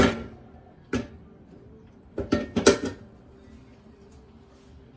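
Espresso machine portafilter knocked sharply against a knock box to empty the spent coffee puck: one loud knock, another about a second later, then a quick run of four or five knocks.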